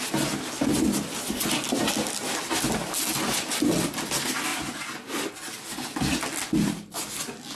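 Styrofoam packing blocks rubbing against a cardboard box and plastic wrap rustling as a deep fryer is worked out of its packaging. Irregular scrapes and rustles, with a louder knock about half a second in and another about three and a half seconds in.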